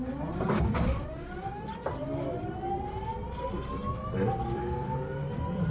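Mitsubishi GTO-VVVF traction inverter of a TWR 70-000 series electric train whining in several rising tones as the train accelerates from a stop. A short, loud rush of noise comes about half a second in, and the whine steps in pitch twice as it climbs.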